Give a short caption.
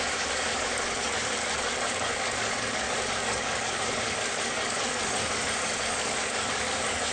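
2008 Pontiac G5's 2.2L Ecotec four-cylinder engine idling steadily, heard close up in the open engine bay. The engine has an intermittent random misfire (code P0300) that makes it idle a bit rough.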